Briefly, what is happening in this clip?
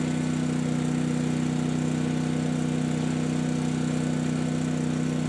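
Generator and air compressor that charge an air cannon, running with a steady, unchanging hum.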